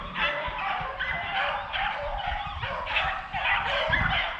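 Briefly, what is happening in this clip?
A pack of beagles baying on a running rabbit, many voices overlapping in a continuous chorus.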